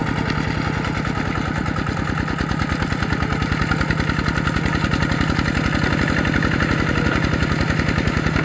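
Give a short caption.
Kubota RT120 two-wheel walking tractor's single-cylinder diesel engine running steadily as the tractor works through a muddy paddy.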